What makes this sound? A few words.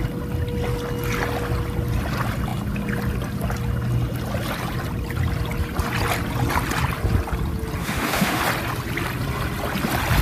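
water lapping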